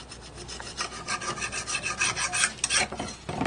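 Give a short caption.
Hand file scraping back and forth along the edge of a forged steel knife blade, sharpening it: a quick run of rasping strokes, a pause.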